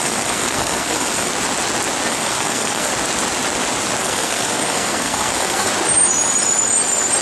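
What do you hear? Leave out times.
Articulated tram rolling past close by on wet rails: a steady rumble of wheels on track under a hiss of rain.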